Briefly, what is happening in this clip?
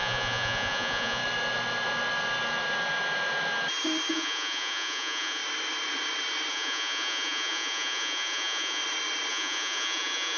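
Electric heat gun running steadily, a fan whoosh with a thin whine, blowing hot air to shrink heat-shrink tubing over a coax cable's ferrite beads.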